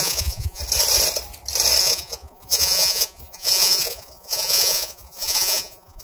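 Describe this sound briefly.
Hand ratchet being worked to tension a line on a tree.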